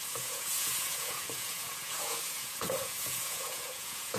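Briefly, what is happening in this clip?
Onion, garlic and spice masala sizzling in hot oil in a nonstick pot just after a splash of water has gone in.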